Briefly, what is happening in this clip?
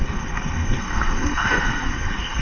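A man sipping hot pine-needle tea from a metal camp cup, with a steady low rush of breeze on the microphone.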